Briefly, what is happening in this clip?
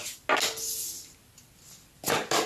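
Tarot cards being handled: drawn off the deck and laid down on the table.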